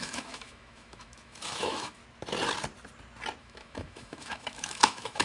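A package being opened by hand: two short rips of packaging about one and a half and two and a half seconds in, then a quick run of sharp clicks and taps near the end as the contents are handled.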